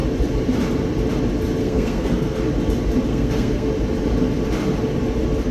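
Amana electric dryer running with its drum turning: a steady rumble with an even hum. The heater is not coming on, a sign of a worn timer contact.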